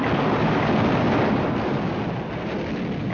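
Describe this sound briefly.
Warship's heavy guns firing in a naval bombardment: a run of booming blasts, each trailing off into a long rumble.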